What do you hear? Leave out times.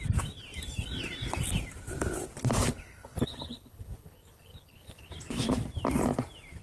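Burlap sack being untied and opened by hand, its coarse cloth rustling in short spells.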